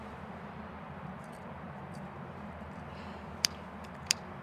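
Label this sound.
lighter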